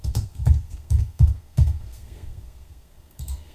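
Typing on a computer keyboard: a run of keystrokes, about three a second, thinning out after about two seconds, while a layer name is entered.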